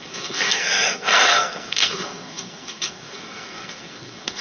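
Plastic talc bottle squeezed upside down, puffing out powder with two hissy whooshes of air, followed by a sharp click and a few light clicks near the end. The bottle is nearly empty.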